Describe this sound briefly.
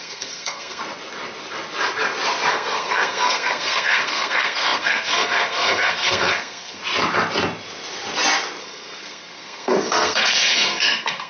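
Pencil scratching along a metal T-square on an oak hardwood plank as the cut lines are drawn.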